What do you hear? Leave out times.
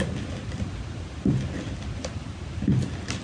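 Light, scattered taps and clicks of cardstock being handled while an adhesive tape runner lays strips of tape on it.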